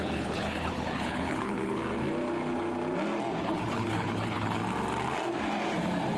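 Monster truck engine revving loudly, its pitch climbing and dropping several times as the truck spins through the dirt and goes up on its rear wheels.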